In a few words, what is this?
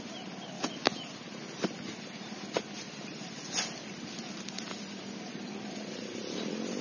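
crowbar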